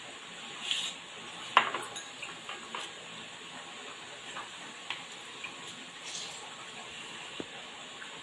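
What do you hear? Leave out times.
A spoon clinking and knocking against a bowl while kachumbari salad is mixed.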